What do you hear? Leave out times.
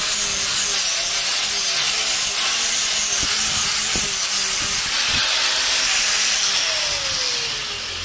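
Angle grinder fitted with a fibrous polishing wheel, buffing a stainless steel railing.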